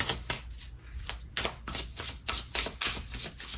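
A deck of tarot cards being shuffled by hand: a quick, irregular run of crisp card snaps and riffles.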